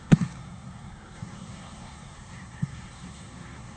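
A football kicked on a training pitch: one sharp thud about a third of a second in, then a much softer thump near the end.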